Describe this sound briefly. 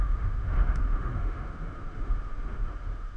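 Wind buffeting the microphone of a GoPro on a moving bicycle: a steady low rumble that swells and eases in gusts.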